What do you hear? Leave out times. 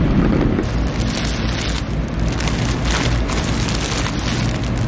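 A steady rumble from a rolling cart's wheels on a concrete floor, with many short crackles of plastic packaging over it.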